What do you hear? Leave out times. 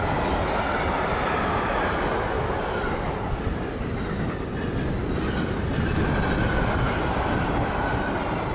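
Freight train passing close by.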